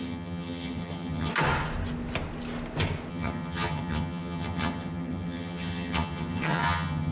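The metal centre cover of a fluorescent light fixture being pressed and snapped into place, with two loud snaps about five seconds apart and lighter clicks and taps between them.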